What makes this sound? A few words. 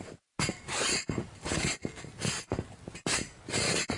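footsteps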